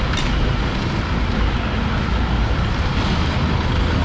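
Steady low rumble of road traffic in a city street.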